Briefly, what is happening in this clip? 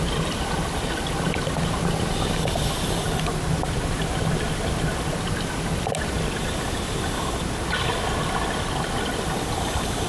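Muffled underwater sound in a swimming pool, with a few small clicks and knocks from scuba gear being handled as a diver takes off and refits his buoyancy jacket and tank.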